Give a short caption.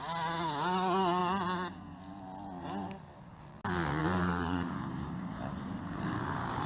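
Motocross bikes riding past on a dirt track, their engines revving up and down in pitch in repeated swells as the riders come over the jumps and change gear. The sound drops out abruptly a few times.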